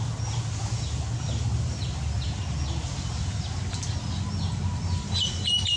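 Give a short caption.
Male baya weaver calling at its hanging nest.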